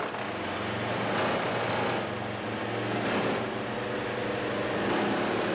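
A motor running steadily, a continuous mechanical drone with a low hum.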